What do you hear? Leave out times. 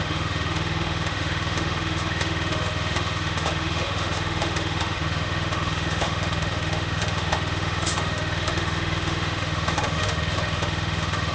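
The gas engine of a Norwood Frontier OS23 portable bandsaw mill runs at a steady, unchanging speed, with a few light clicks over it.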